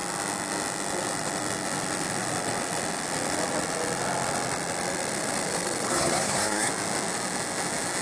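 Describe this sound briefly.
Fiber laser marking machine engraving an aluminium disc.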